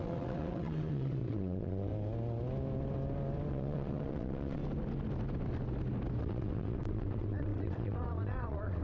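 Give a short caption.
Turbocharged buggy engine making two hard full-throttle pulls.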